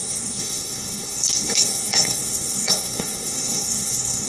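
Screwdriver clicking and tapping against the metal housing of a vacuum cleaner motor while being worked into its base: about four sharp clicks between one and a half and three seconds in.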